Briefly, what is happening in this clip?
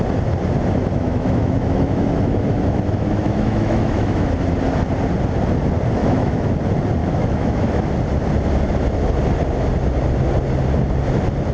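BMW R1200GS flat-twin boxer engine running on the move, under a heavy rush of wind on the helmet-mounted camera; its pitch rises and falls several times as the throttle is opened and eased.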